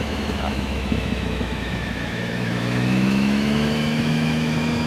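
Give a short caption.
2008 Triumph Speed Triple's three-cylinder engine pulling under way.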